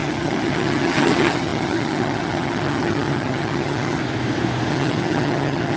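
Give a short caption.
Small sea waves breaking and washing up over sand, a steady surf noise that swells and ebbs.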